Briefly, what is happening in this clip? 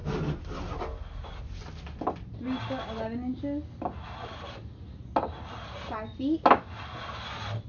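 Hand tools working a thick oak plank: runs of quick rasping, scraping strokes on the wood, in several bursts with pauses between them.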